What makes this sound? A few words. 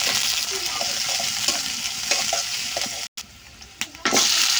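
frying food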